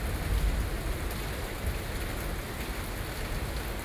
Beitou - Early morning thunderstorms
Early morning thunderstorms, Sony PCM D50 + Soundman OKM II